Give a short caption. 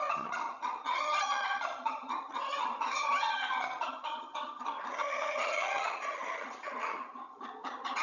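Several hens clucking and cackling, their calls overlapping and running on without a break.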